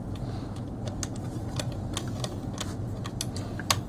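Irregular sharp clicks and knocks as a steel-tube chair frame is forced into the sockets of a plastic seat by hand, with one louder knock near the end.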